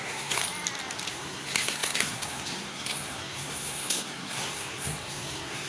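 Clear plastic packets rustling and beaded metal jewellery clinking as it is handled and set down on a table, heard as scattered light clicks over a faint steady hum.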